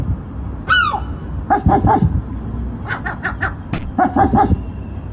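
A pet seagull giving groups of short, harsh, bark-like calls, a few of them falling in pitch.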